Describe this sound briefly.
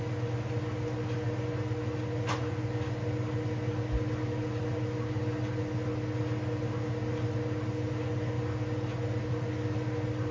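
Whirlpool Supreme belt-drive top-load washer spinning at speed.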